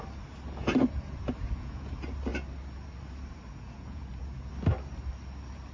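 Drink cans knocking together inside a portable cooler as one is lifted out, a loud clank about a second in followed by a few lighter knocks, then the cooler's lid shutting with one sharp knock near the end.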